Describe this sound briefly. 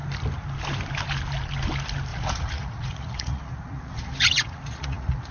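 Hooked channel catfish splashing at the water's surface as it is reeled up beside a jon boat. There are several short splashes.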